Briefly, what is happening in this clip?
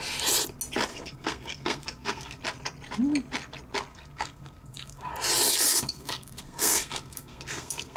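A person eating ramyeon noodles with bean sprouts: loud noodle slurps at intervals, with wet chewing and the crunch of bean sprouts between them.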